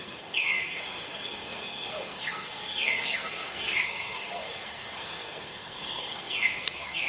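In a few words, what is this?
bird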